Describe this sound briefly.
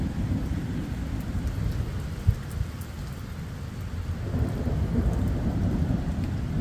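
Thunderstorm.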